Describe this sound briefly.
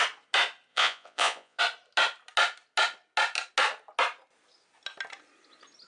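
Blows driving wedges into a block of oak to cleave it: a few separate strikes.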